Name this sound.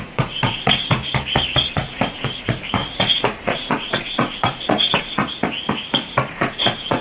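clicks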